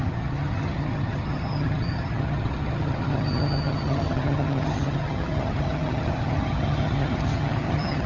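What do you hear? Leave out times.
Diesel engine of a Volvo FH heavy-haul tractor unit running steadily at crawling speed as it pulls a very heavy load past.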